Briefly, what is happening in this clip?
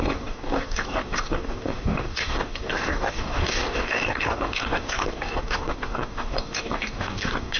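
Close-miked mouth sounds of a person biting and chewing soaked sea cucumber: a steady run of sharp wet clicks and smacks.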